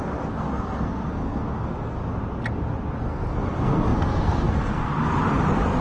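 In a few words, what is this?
traffic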